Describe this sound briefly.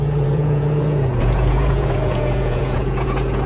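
Caterpillar D4 7U bulldozer's diesel engine working under load as it pushes through gorse.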